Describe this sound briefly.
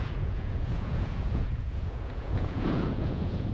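Wind buffeting the microphone of a skier's body-mounted camera during a fast powder descent, a heavy steady rumble.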